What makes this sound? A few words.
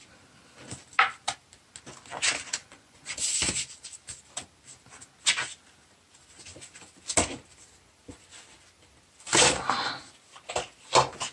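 object handling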